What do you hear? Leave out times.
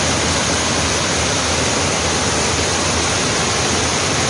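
Mountain stream rushing over rock cascades below a waterfall: a steady, even rush of falling water that does not change.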